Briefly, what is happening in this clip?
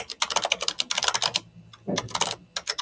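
Typing on a computer keyboard.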